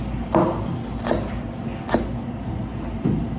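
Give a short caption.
Kitchen knife slicing myoga ginger buds on a wooden cutting board.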